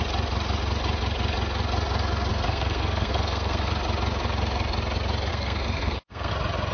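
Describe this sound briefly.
David Brown 995 tractor's three-cylinder diesel engine running steadily.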